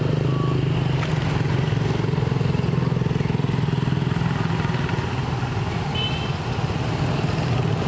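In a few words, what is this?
engine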